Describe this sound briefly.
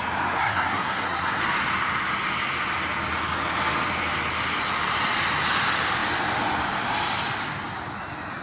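Crickets chirping in a steady, evenly pulsed high trill.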